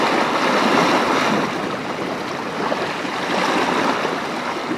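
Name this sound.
sea waves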